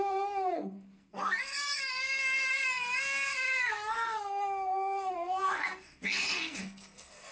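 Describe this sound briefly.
Domestic cats mating: caterwauling. A short low cry comes first.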